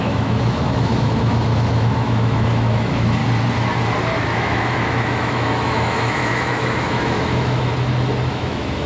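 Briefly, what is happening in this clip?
KiHa 54 diesel railcar idling, a steady low engine hum heard from inside the car.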